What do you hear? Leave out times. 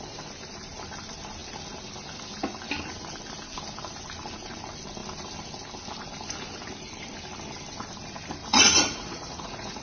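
Fish curry simmering in a stainless steel pan: a faint, steady bubbling hiss.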